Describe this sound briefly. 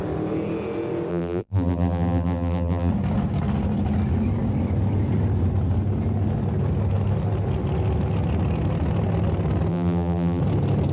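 Car engine revving.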